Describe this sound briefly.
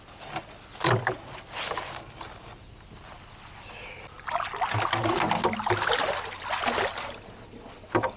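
Canoe landing in shallow water: sharp knocks of a paddle and gear against the canoe hull, and two stretches of water splashing and sloshing as the canoe is stepped out of and the shallows are waded.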